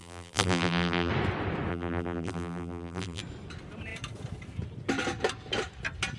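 A 120mm mortar firing once about half a second in: a sharp blast followed by a long rolling rumble that fades over a few seconds. Several metallic clinks and knocks follow near the end.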